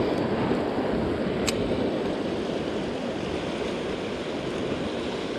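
Shallow river rushing steadily over rocks in a riffle, with a single brief click about two seconds in.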